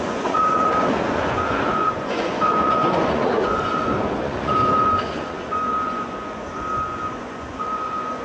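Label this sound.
back-up alarm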